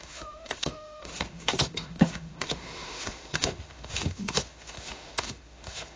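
Pokémon trading cards being flipped through one at a time by hand: light, irregular clicks and flicks as each card slides off the stack onto the back.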